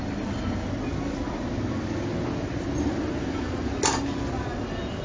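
Steady background noise with faint distant voices, and one sharp click about four seconds in.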